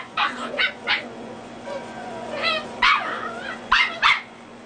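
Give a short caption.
Dachshund puppies yapping and barking in high-pitched flurries while play-fighting, with short pauses between the flurries. A steady low hum runs underneath.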